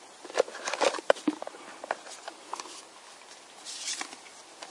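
A plastic geocache container being opened and its contents handled: irregular clicks and knocks, with a short rustle about four seconds in.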